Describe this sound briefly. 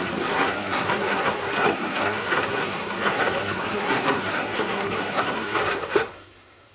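Front-load washing machine draining.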